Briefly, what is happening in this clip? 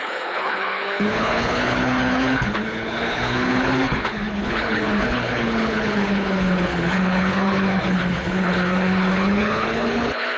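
Hyundai i20 WRC rally car's turbocharged four-cylinder engine heard onboard at full attack. It revs up hard and drops back over and over as it shifts and lifts off.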